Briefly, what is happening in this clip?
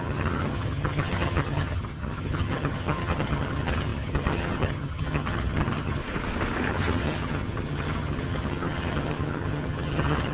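Mountain bike riding fast down a dirt and gravel trail: wind rushing over the camera microphone, tyres rolling on dirt, and the bike knocking and rattling over bumps.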